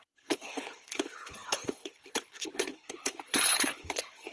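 Hand tools clicking and clinking against metal on the exposed cylinder head of a Peugeot 307CC 2.0 petrol engine: sharp, irregular clicks about two a second, with a short rattle of metal about three and a half seconds in.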